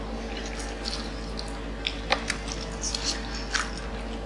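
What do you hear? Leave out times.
Close-miked chewing and biting of sauced fried chicken dipped in cheese sauce: wet mouth smacks and small crunches come irregularly over a steady low hum.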